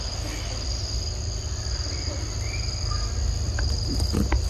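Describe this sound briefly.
Steady insect chorus, two high even tones, over a low rumble.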